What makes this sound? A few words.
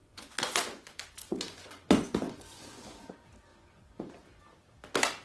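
laptop crushing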